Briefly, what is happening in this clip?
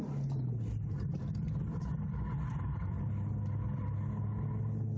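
2013 Ford Focus SE's four-cylinder engine with an aftermarket 2.5-inch catback exhaust, heard from inside the cabin while it is driven hard through an autocross course.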